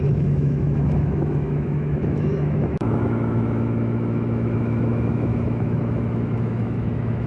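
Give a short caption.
Steady engine and road hum heard inside a moving car, in several spliced stretches that cut abruptly from one to the next.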